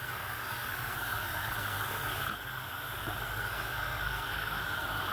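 Ginger, garlic and onion paste frying in oil in a steel pot, a steady sizzle over a steady low hum, with a single click about two and a half seconds in.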